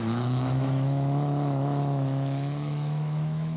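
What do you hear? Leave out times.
BMW E36 3 Series rally car engine at hard throttle on a gravel stage.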